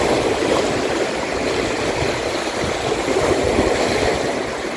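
Sea waves washing and breaking over shoreline rocks: a steady rushing wash of surf, with a louder surge at the start.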